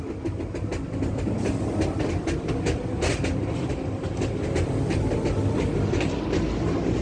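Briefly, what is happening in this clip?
Appenzeller Bahnen metre-gauge electric train running along the line, heard from an open carriage window.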